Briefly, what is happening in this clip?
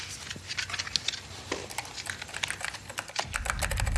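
Irregular clicking of typing on a computer keyboard.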